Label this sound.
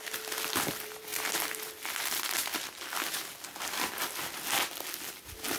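bubble wrap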